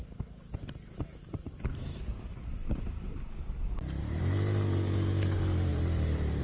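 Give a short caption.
Motorcycle engine being ridden hard over a rough rocky track.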